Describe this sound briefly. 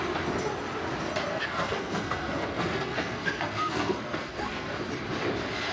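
Freight train's covered hopper cars rolling past at close range: a steady steel-wheel rumble with repeated clacks of the wheels over the rail joints.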